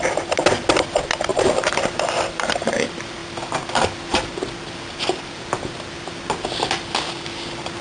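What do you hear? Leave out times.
Handling noise from paper sticker sheets and small objects being moved around.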